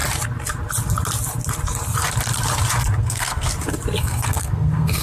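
Small plastic candy wrapper crinkling as it is handled: irregular light crackles, with some chewing of the candy.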